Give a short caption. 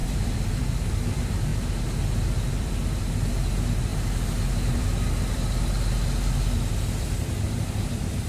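Heavy diesel engine running steadily with a deep low rumble, heard from inside the excavator's cab.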